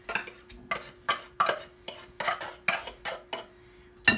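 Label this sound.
utensil clinking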